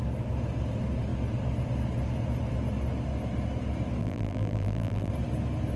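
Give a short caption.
Diesel engines of combine harvesters running steadily under load while cutting wheat.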